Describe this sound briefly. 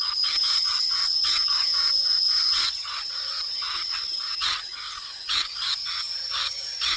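Tree frogs calling: a rapid, irregular series of sharp clicks.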